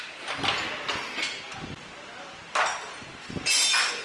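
Short, scattered clanks and scrapes of hand tools against metal engine parts, about five in four seconds, the loudest a sharp scrape near the end.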